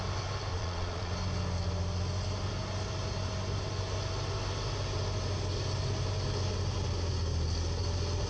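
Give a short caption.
Crawler bulldozer's diesel engine running under load as the machine pushes soil.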